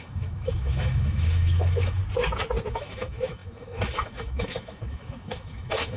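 Scattered clicks and light knocks from handling a nylon strap-style picture-framing clamp on a glue-up, with a low rumble for about a second and a half that ends in a sharp click; another sharp click comes about five and a half seconds in.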